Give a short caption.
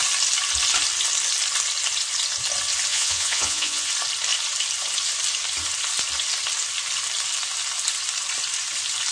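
Sliced onions sizzling loudly as they hit hot oil in a frying pan.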